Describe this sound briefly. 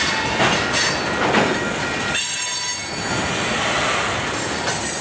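Freight cars rolling slowly past on the rails, their steel wheels squealing and screeching against the rail in repeated stretches over a steady rolling rumble.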